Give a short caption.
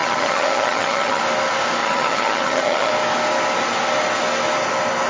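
Giddings & Lewis RT 1250 CNC horizontal boring mill cutting with coolant spraying at the spindle: a steady machine whir with several held tones over an even hiss.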